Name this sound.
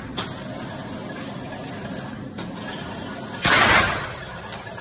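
gunshot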